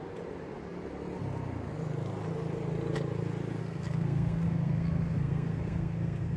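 2012 Triumph Tiger 800's three-cylinder engine idling steadily. Its hum grows a little louder about four seconds in, with a few faint clicks.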